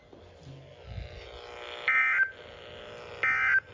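Two short warbling two-tone data bursts from a Midland weather radio's speaker, about a second apart. They are the EAS/SAME end-of-message code that follows the spoken test message.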